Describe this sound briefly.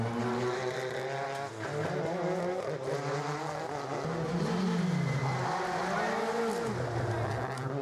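Subaru Impreza rally car driven hard on gravel, its engine note climbing and dropping again and again through gear changes and lifts.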